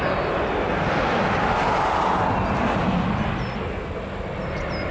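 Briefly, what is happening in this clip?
Airbus A330 twin-jet landing: engine noise on short final building through touchdown, with a thin high whine.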